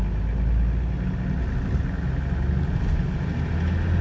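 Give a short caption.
Steady low rumble of a vehicle's engine and tyres, heard from inside the moving vehicle as it drives slowly along.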